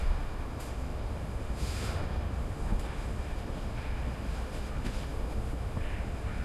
Karel du Jardinstraat, Amsterdam, Nederland - Trap portiek/ Porch stairs
(description in English below)
Een beetje spelen met geluid maakt de omgeving een stuk spannender. Zoek de plekjes op met een bijzondere akoestiek, zoals deze portiek. Om bij de woningen te komen moet je eerst de trap omhoog. De ruimte vraagt erom om even te fluiten of een oehoe geroep te maken.
Playing with sound makes the environment a lot more exciting. Find the spots with a special acoustic, like this porch. To reach the house you have to walk up the stairs. The space begs to make a whistle or an echo-sound.
Amsterdam, The Netherlands, October 2013